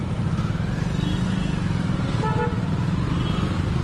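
Motorcycle engine running with road and wind noise as the bike rides along, a steady low rumble. A vehicle horn gives a short toot about halfway through.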